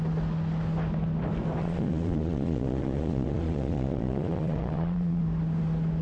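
Motorboat under way: a steady engine hum under wind rushing over the microphone.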